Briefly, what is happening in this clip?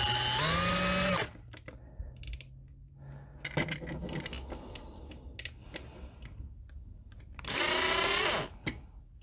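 Handheld power drill run in three bursts.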